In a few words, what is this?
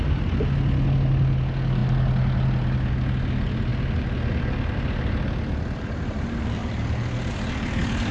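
truck engine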